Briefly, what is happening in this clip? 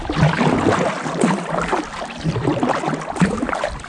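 Kayak paddle strokes through calm water: blades dipping and pulling with repeated small splashes and drips.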